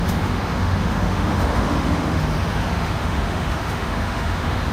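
Honda Acty HA4 mini truck's small three-cylinder engine idling steadily.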